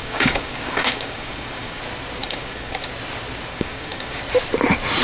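A few faint computer mouse clicks, spaced out, as a PDF's zoom menu is opened and the zoom changed, with a soft noise of breath just before speech resumes near the end.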